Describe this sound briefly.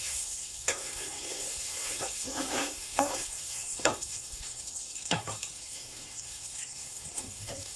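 Fried rice sizzling in a nonstick pan while a spatula stirs and scrapes it, giving irregular short scrapes and knocks over a steady low sizzle.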